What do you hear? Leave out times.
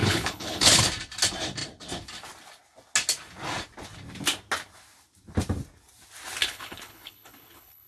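A vinyl shower curtain being worked out of the rail of a motorhome's shower door frame and bunched up by hand: irregular rustles and scrapes of plastic, with sharp knocks against the frame.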